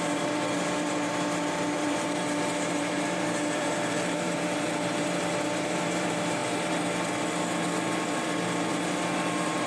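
Steady running noise of screw refrigeration compressor machinery: a continuous hum with several steady tones over an even hiss, holding a constant level.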